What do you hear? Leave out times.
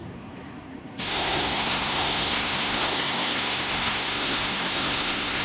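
Compressed-air paint spray gun hissing as it sprays bumper paint.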